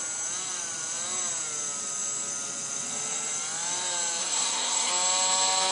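Electric motor and propeller of a radio-controlled paper airplane whining, its pitch wavering up and down with the throttle as it is slowed for landing. It grows steadily louder over the last few seconds as the plane comes in low toward the pilot.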